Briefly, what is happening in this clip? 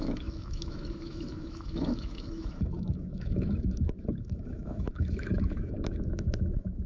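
Underwater water noise from a spearfisher's dive.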